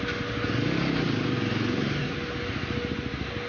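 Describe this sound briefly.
Motorcycle engine running on the move.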